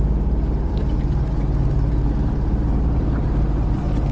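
Boat engine idling steadily with a low hum, with a few light clicks near the end.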